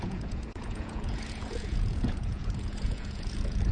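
Low wind rumble on the microphone and water noise on an open boat, with a faint steady hum underneath.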